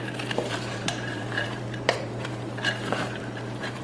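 Wooden spoon stirring a slow cooker full of soaked, drained 16-bean mix: soft scraping with scattered sharp clicks of beans knocking against each other and the pot, over a steady low hum.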